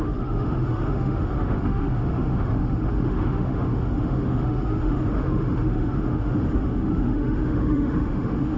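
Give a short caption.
Steady wind and road noise of travel at speed on a moving camera, with a droning hum that holds throughout.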